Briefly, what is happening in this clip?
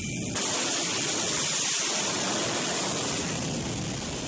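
Jet truck's jet engine with afterburner: a steady high whine over a rumble.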